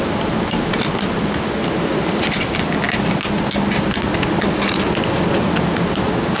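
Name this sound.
foil wrapper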